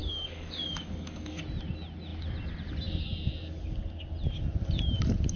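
A bird calling repeatedly with short, high notes that slide downward, in a quick run near the start and again a few times later, over a steady low rumble with handling knocks that grow louder toward the end.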